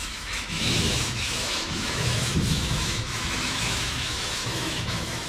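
Hand-sanding the glossy finish on the hull of a wooden strip canoe with a hand pad: a scratchy, hissing rub in quick back-and-forth strokes, about two a second.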